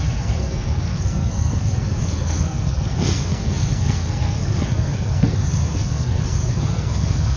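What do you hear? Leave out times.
Outdoor ambience of insects trilling: a steady high whine with short high chirps scattered through it, over a constant low rumble. A few faint clicks come through.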